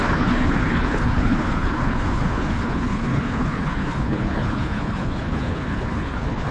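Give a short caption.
Steady road traffic, with one vehicle passing close by.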